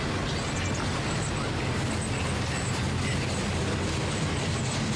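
CSX intermodal train's double-stack container well cars rolling past: a steady rumble and rattle of wheels on rail, with brief high-pitched squeaks now and then.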